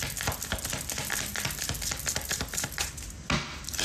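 A deck of tarot cards being shuffled by hand: a fast, uneven run of light taps and flicks, with one louder snap and a short swish near the end.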